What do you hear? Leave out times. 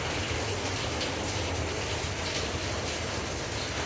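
Steady rain falling on hard ground: an even hiss with a few sharper ticks scattered through it.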